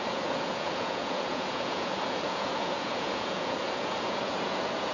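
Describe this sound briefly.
Horsetail Falls, a tall, narrow waterfall, pouring into its plunge pool: a steady, even rush of falling water.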